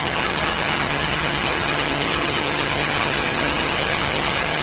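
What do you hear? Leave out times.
A heavy crane truck's engine running steadily over the rubble.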